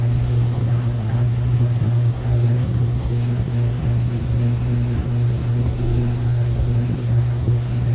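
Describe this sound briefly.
Steady low hum with hiss and a faint high whine, unchanging throughout, with no distinct events.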